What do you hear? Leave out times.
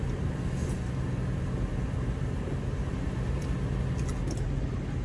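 Steady low rumble of a semi-truck's engine and road noise.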